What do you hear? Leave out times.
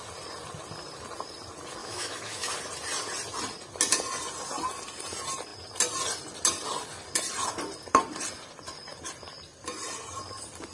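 Metal spatula stirring and scraping thick onion-tomato masala in a metal kadai, with repeated clinks against the pan, over a steady sizzle. The masala is being slow-fried with a little water until it thickens.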